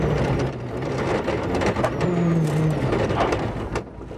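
Rally car's engine running at steady low revs as the car swerves off the road just past the flying finish. Rough crunching noise goes with it. The engine note drops away about half a second in and comes back, with a few sharp knocks near the end.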